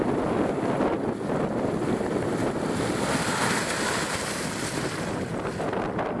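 Wind buffeting the microphone over a Jeep Wrangler driving through a muddy, water-filled bog, its engine running and its tyres splashing through mud and water. The noise swells about three and a half seconds in as the Jeep passes close.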